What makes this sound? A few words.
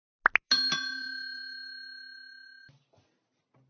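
cordless drill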